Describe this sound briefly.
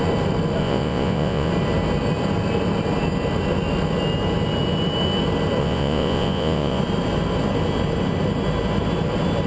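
Aérospatiale SA 330 Puma helicopter's twin turboshaft engines running steadily, heard from inside the cockpit.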